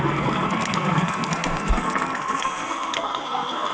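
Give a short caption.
Underwater ambience around scuba divers: a steady hiss and crackle of many small clicks, with a few soft low thumps.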